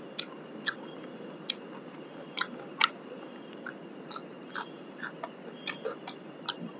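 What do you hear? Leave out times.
A person eating with his fingers from a banana leaf.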